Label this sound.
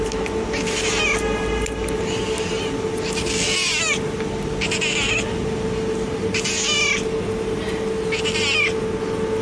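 cat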